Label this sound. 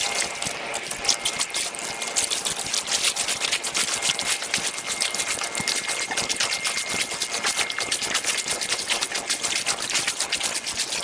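water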